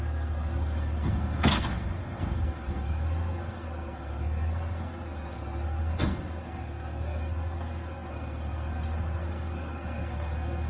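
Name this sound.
garbage truck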